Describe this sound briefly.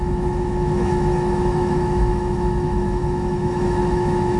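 Airbus A319-131 taxiing, heard from inside the cabin beside the wing: its IAE V2500 engines at idle give a steady hum with a constant whine over a low rumble.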